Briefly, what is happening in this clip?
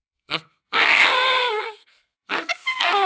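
Baboon screaming.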